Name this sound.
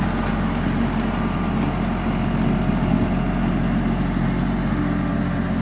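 tractor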